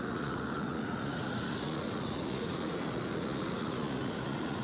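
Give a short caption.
Propane roofing torch burning with a steady, even rush of flame as it heats and melts the underside of a torch-down modified-bitumen roll and the seam.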